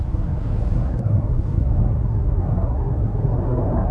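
A steady low background hum (room tone), with no distinct events.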